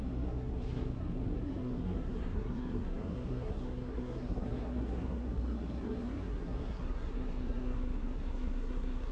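Steady low engine hum with several steady tones, the docked high-speed ferry's engines running at the pier.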